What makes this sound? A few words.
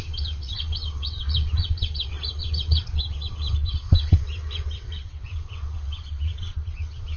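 bird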